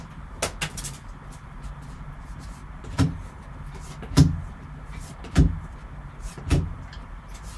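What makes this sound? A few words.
card pack wrapper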